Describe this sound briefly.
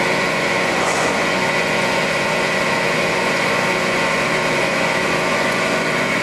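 Hydraulic pump and motor of a 130-ton Accurpress CNC hydraulic press brake running steadily, a constant hum with several steady tones.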